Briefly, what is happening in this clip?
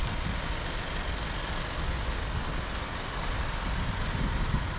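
Gusty wind buffeting the microphone, with a steady hiss of distant traffic beneath it.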